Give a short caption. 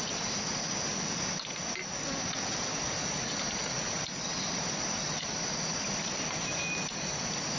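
Steady, high-pitched insect chorus of the tropical forest, with scattered light taps and scrapes of a wooden spoon in a metal bowl.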